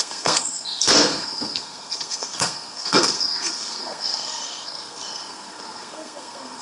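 Four thuds of a football being kicked and striking something, in two pairs a little over half a second apart, about half a second in and about two and a half seconds in; the second thud of the first pair is the loudest. Birds chirp faintly in the background.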